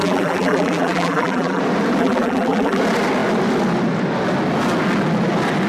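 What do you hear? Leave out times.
Loud jet roar of a low F-16 fighter passing overhead and climbing away.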